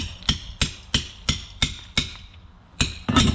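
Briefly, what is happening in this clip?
Hammer blows on a stone wall panel being demolished.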